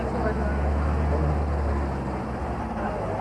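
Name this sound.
car engine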